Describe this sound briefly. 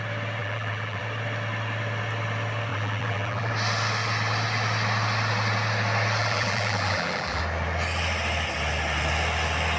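Torpedo tractor's diesel engine working under load as it pulls a plough through stubble. It grows louder as it approaches.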